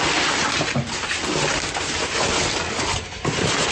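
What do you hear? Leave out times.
Plastic trash bag and long paper strips rustling and crinkling as they are handled and stuffed into the bag, with short crackles throughout.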